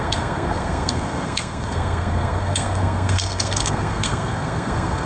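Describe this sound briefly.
Small hand cutters snipping the spot-welded nickel strips between the cylindrical cells of a hoverboard battery pack: scattered sharp clicks and snaps, over a steady low background hum.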